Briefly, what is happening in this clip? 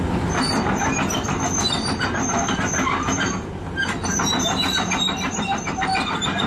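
Volvo EC380DL excavator's diesel engine running steadily.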